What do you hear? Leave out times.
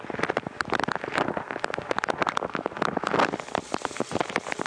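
Water jets of a Haier countertop dishwasher spraying and splashing straight onto a waterproof camera riding inside the wash tub: a dense spatter like heavy rain on a surface.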